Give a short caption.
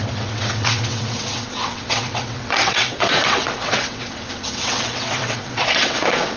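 Dry lavender buds poured from a bag through a funnel into a steel pipe, making irregular rustling and crinkling bursts over a faint steady hum.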